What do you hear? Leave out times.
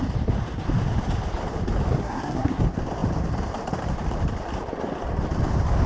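Snowboard running fast over soft, sun-cupped spring snow, its base and edges scraping and chattering across the bumps, with wind rushing over the microphone. The noise rises and falls with the turns.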